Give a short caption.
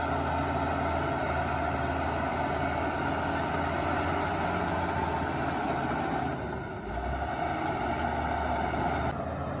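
Heavy diesel engine of earthmoving machinery running steadily under work.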